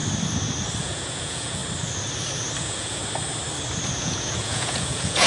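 Outdoor ambience dominated by a high insect drone that swells and dips about every second and a half, with a brief burst of rustling near the end.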